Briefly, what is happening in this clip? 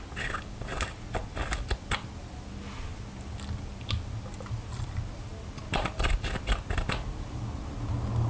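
Small sharp clicks and taps of long fingernails on a glass nail polish bottle as it is handled and opened, in three short clusters.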